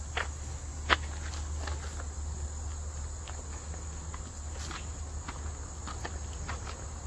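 Footsteps of people walking along a trail, landing irregularly about once or twice a second, over a steady high-pitched insect chorus.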